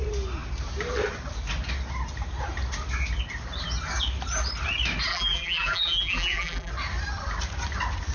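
Small birds chirping and twittering in quick high phrases, busiest about halfway through, over a low steady rumble.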